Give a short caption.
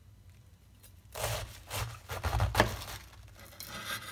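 Chef's knife cutting through a half savoy cabbage on a wooden board: crisp crunching and tearing of the leaves as the core is cut out.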